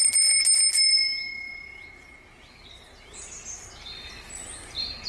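Chrome dome bicycle bell on a folding bike's handlebar, rung with its thumb lever in a quick run of strikes for about a second and a half, its bright ring then dying away over the next second.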